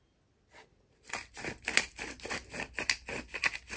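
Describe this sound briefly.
Hand-twisted seasoning mill grinding, seasoning the raw vegetables before roasting.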